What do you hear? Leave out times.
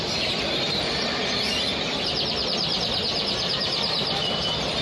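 Many canaries chirping and singing, short high calls and rapid trills, over a steady background din of the show hall.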